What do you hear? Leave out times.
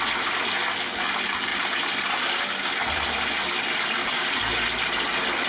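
Pieces of potato-starch-coated chicken thigh deep-frying in a pot of hot oil: a steady, loud sizzle.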